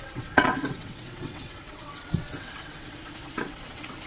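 Chopped tomatoes, green chillies and cashews sizzling gently in oil in a kadhai, with a sharp clink about half a second in and two softer knocks later.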